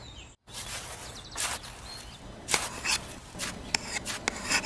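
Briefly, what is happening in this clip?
Rapid light clinks and scrapes of a tiny spoon working wet cement slurry in a steel plate, with miniature bricks being set down. The sound comes in several stretches that cut off suddenly.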